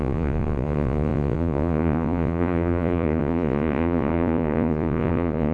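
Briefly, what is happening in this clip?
Jet noise from Blue Angels F/A-18 Hornets flying overhead. A high whine holds.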